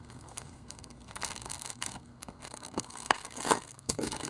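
Plastic shrink wrap being torn and peeled off a Blu-ray case: irregular crinkling and rustling, with a few sharper snaps a little past three seconds in.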